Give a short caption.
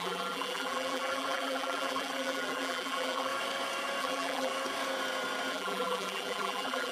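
TS110 electric meat grinder motor running under load while grinding raw meat, a steady whine whose pitch dips a little now and then and recovers as meat is pushed through.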